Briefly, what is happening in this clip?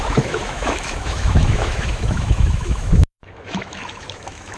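Kayak paddle strokes dipping and splashing in river water, with wind rumbling on the microphone.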